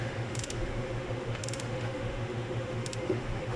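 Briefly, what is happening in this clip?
Socket wrench ratcheting in irregular runs of clicks while the flywheel-to-crankshaft bolts are run down, over a steady background hum.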